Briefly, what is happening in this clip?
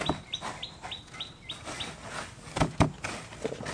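Hands crunching and rustling chicken pieces through dry crumb coating in a metal baking tray: a dense run of small crisp crackles and clicks.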